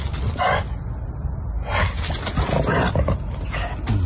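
Bully-breed dog giving a few short vocal sounds, the loudest about half a second in and two more in the second half, over a low steady rumble.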